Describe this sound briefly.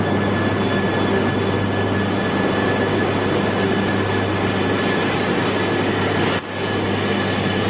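Tohoku Shinkansen train, an E3 series set coupled to an E5 series, pulling out of the platform and running past at increasing speed: a steady rolling rumble and running noise.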